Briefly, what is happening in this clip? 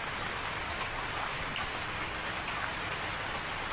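Gentle rain falling steadily: an even hiss of rainfall with individual drops ticking sharply here and there.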